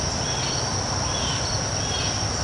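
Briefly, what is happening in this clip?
Dusk chorus of crickets and other insects: a steady high-pitched trill, with shorter chirps repeating irregularly over it, and a low background rumble.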